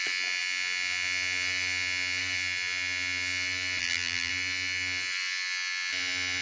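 A small handheld electric motor buzzing steadily, pressed against a phone held in a Quad Lock vibration dampener mount to shake it. The deepest part of the buzz drops out for about a second near the end, then returns.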